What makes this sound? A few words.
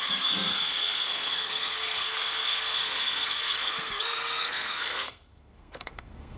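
hoof rasp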